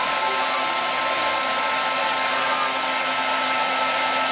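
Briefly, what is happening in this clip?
Vitek hair dryer running steadily: a rush of air with a constant whine from the motor.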